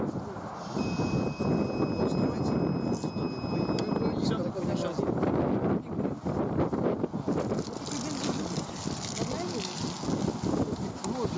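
A handheld breathalyzer gives a steady high-pitched beep for about three seconds while a breath sample is blown into its mouthpiece, over people talking.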